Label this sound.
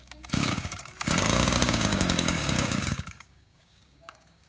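brush cutter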